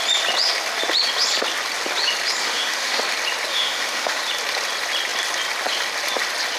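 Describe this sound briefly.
Outdoor ambience of light rain pattering.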